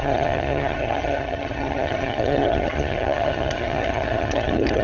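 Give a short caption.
Muffled underwater pool ambience heard through a submerged camera: a steady watery rush and gurgle, with a few dull knocks along the way.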